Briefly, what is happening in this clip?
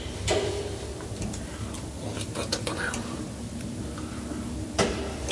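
Old Hissen AB elevator car travelling in its shaft: a steady low hum and rumble.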